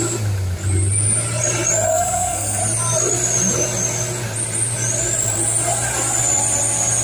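Mitsubishi Colt Diesel dump truck's diesel engine running steadily under load as the truck crawls through deep mud, with a high whistle wavering in pitch over the engine sound. The sound cuts in abruptly a moment after the start.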